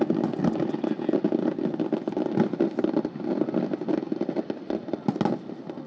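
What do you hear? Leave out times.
Aerial firework shells bursting in a display.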